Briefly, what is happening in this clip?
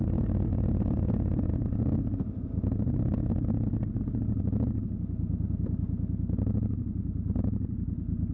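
Triumph Scrambler 1200 XC's parallel-twin engine running under way, its pitch rising and falling as the throttle is rolled on and off.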